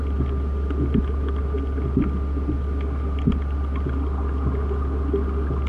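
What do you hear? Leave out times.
Underwater sound among reef fish: a steady low drone and a constant faint high tone, with scattered short clicks and crackles throughout.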